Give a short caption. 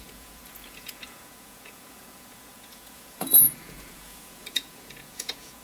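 Small metal clicks and rattles of lock picks and a tension tool being handled and worked into a pin-tumbler lock cylinder.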